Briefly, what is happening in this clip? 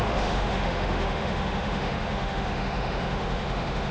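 Vehicle engine idling steadily.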